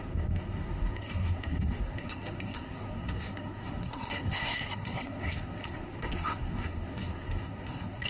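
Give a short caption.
Metal saucepan and kitchenware clinking and scraping as cheese sauce is poured out over nachos in a skillet.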